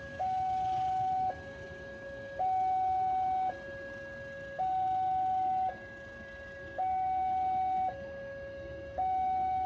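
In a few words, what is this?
level crossing siren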